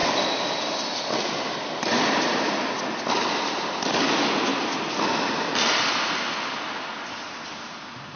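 Tennis rally on an indoor court: sharp pops of the ball off the rackets and court, ringing with a long echo in the hall. The hits come in pairs about every two seconds, stop about five and a half seconds in, and the echo fades away.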